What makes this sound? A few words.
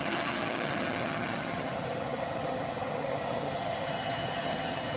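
machinery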